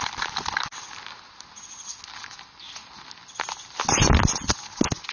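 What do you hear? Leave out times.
Footsteps crunching through thin, patchy snow over dry grass and leaves.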